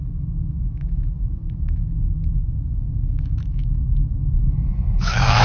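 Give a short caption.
A low, steady droning rumble.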